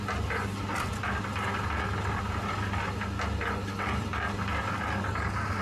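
An engine running steadily, with irregular light clicks and rattles over it.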